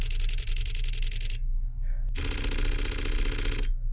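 Fujifilm X-H2S and then X-H2 mechanical shutters firing 15-frames-per-second bursts, each about a second and a half long with a short gap between them. The X-H2S's burst is slightly quieter than the X-H2's.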